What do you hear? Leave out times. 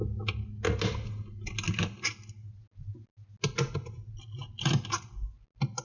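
Light, irregular clicks and taps of a precision Phillips #0 screwdriver working the long screws out of a laptop's plastic bottom cover.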